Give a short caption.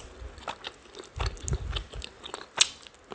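Close-miked eating sounds: a person chewing chicken curry and rice.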